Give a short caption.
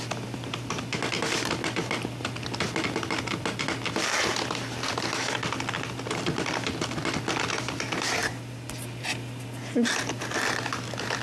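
Keys of a new Genius keyboard being pressed in irregular clicks, mixed with crinkling of its plastic wrapping film as it is handled.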